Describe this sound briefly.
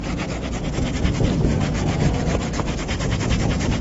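A microfiber applicator pad scrubbing the white leather of a motorcycle race suit: a faint, quick back-and-forth rubbing as leather cleaner is worked into black scuff marks.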